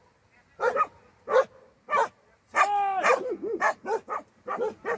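Dogs barking in the dark: three short sharp barks, then one longer drawn-out bark, followed by a quick run of short yelps. It is alarm barking at something out in the night, which the shepherds suspect may be a bear.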